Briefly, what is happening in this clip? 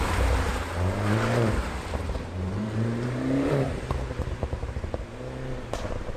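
Mini Cooper S turbocharged four-cylinder engine and exhaust under hard acceleration. The pitch rises in several separate runs, each broken off as the revs drop between gears or off the throttle. A few sharp exhaust pops come on the overrun: misfires deliberately put back in by a software remap.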